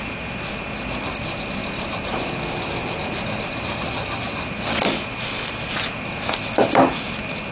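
A small electric motor driving a rack-and-pinion gear inside an aluminium haptic device, moving its top plate: a fast gritty ticking for a few seconds over a faint steady high whine, then a sharp knock about four and a half seconds in and a double knock about two seconds later.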